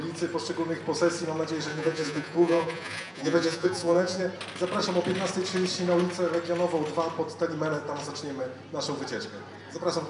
Binaural recording of an unknown fair or festival.
Recorded with Soundman OKM on Sony PCM D100
28 May 2017, ~16:00